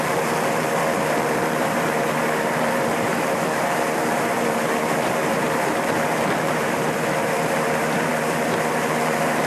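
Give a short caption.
Airboat's engine and air propeller running at speed.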